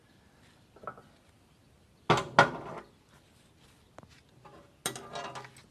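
Steel parts clanking and rattling against a steel frame as a sheet-steel splitting table and its support bracket are fitted: a light knock about half a second in, then two louder clattering bursts.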